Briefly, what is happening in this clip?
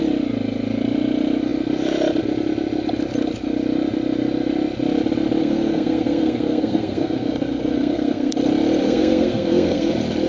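Yamaha TW200's 200cc air-cooled single-cylinder engine running under way as the bike is ridden, its revs rising and falling several times with the throttle.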